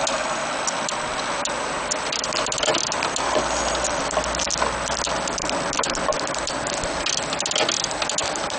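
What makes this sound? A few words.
wall clock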